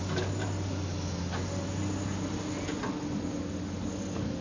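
Komatsu PC200 excavator's six-cylinder diesel engine running steadily under hydraulic load as the machine swings, with a few faint clicks and one loud, sharp knock about four and a half seconds in.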